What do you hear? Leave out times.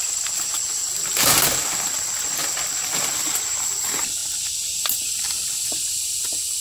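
Steady, high-pitched insect chorus.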